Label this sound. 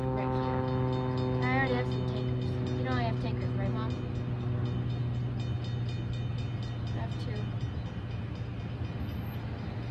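freight train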